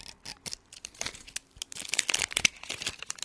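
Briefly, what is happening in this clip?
Plastic wrapper being torn and peeled off a Zuru Mini Brands capsule ball. It starts as scattered clicks and small crinkles.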